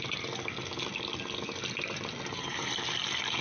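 A piece of masala-marinated fish deep-frying in hot oil in a wok, sizzling steadily with quick crackles, a little louder near the end.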